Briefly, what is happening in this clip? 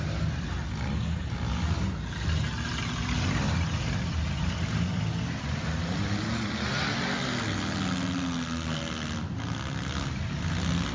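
Several front-wheel-drive demolition derby cars running at once, their engines revving up and down as they drive and ram one another.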